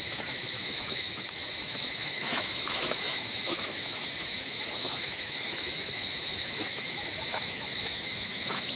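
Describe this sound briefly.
Steady chorus of insects, a continuous shrill buzz, with a few faint clicks.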